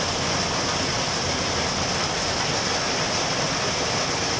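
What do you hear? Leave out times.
Heavy rain pouring steadily onto gravel and puddled ground, a dense, even hiss.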